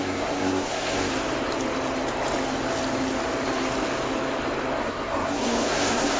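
Steady whooshing background noise with a faint low hum underneath, swelling briefly near the end.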